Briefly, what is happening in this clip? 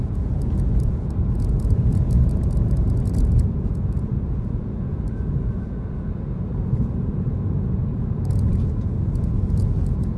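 Steady low rumble of a car driving in city traffic, heard from inside the cabin: engine and tyre noise with no sharp events. Faint clicks come and go now and then.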